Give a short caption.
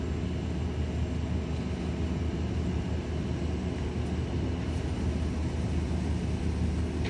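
International single-axle rear-loader garbage truck's diesel engine idling steadily, with a few sharp knocks of bags and bins being handled at the hopper.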